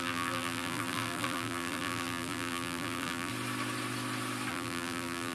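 Chopped onion and garlic sizzling in hot oil in a pot, a soft even crackle, over a steady low mechanical hum.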